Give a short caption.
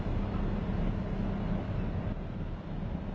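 A heavy machine's engine runs steadily with a low hum.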